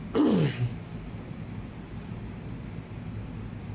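A man clears his throat once, a short harsh burst falling in pitch, about half a second in, followed by a faint steady background hum.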